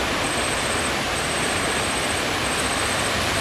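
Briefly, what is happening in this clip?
Steady, even outdoor rushing noise at the seashore, with a faint high-pitched whine that comes and goes in short stretches.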